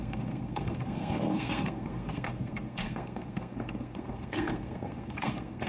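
Handling noise: scattered clicks and taps, with a brief rustle a little over a second in, over a steady low hum.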